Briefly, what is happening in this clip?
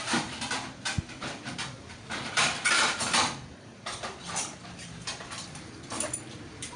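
Cats meowing, among short bursts of scratchy noise.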